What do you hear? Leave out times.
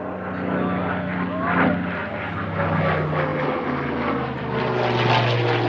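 Bell P-63 KingCobra fighter's Allison V-12 engine and propeller passing overhead.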